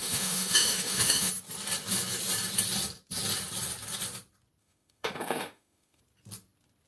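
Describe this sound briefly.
Small metal charms being shaken and stirred by hand in a metal bowl.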